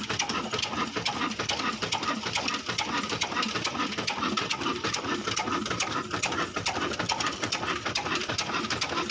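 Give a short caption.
Old black stationary diesel engine running steadily with its heavy flywheel, driving flat belts and line-shaft pulleys, a fast, even mechanical clatter that holds the same pace throughout.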